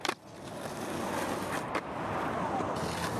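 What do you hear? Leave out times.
Skateboards rolling on rough concrete, broken by repeated sharp clacks and knocks of boards popping, hitting the ledge and landing.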